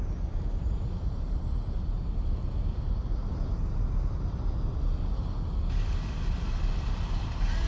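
A low, steady rumble with a faint high whistle slowly rising in pitch. About two-thirds of the way in a hiss joins it, and near the end a few held tones come in.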